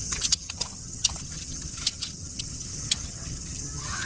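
Scattered light clicks and taps as a tarp guy rope and aluminium tarp pole are handled during pitching, over a steady high-pitched background hiss. Near the end a short rising whistle comes in.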